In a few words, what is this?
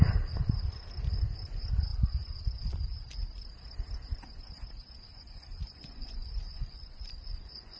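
wind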